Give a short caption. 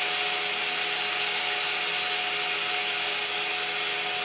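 A steady machine-like hum made of several steady tones. Over it, a few sharp clicks sound as small metal connector pins and wires are handled on a stone worktop.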